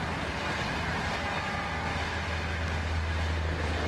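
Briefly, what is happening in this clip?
Diesel-hauled express with LHB coaches passing at speed.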